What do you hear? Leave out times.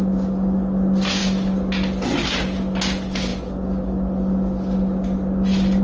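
Paper sheets and plastic packaging rustling and crinkling as they are handled in a cardboard box, in a handful of short rustles, over a steady low hum.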